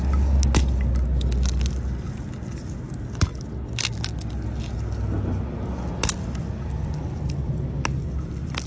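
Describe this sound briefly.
Soap-soaked gym chalk crushed and crumbled by hand: soft crunching and scraping.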